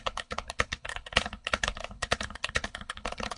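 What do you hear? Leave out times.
Continuous fast typing on a Redragon K530 mechanical keyboard with Redragon Brown tactile switches and Cherry-profile doubleshot ABS keycaps, dampened with a Tempest mod, switch pads and felt: a steady stream of keystroke clacks.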